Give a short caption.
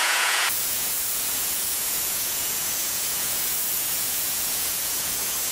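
Ryobi PE1600 900-watt single-action polisher running at full speed, its 150 mm sponge buff working extra-fine compound over faded car paint.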